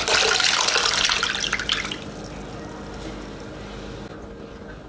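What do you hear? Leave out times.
Water splashing as a glass bowl of water and fish is tipped out into a tub of water.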